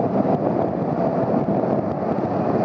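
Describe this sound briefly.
Steady rush of wind and road noise while riding a Honda CBR250R motorcycle at speed, with wind buffeting the microphone.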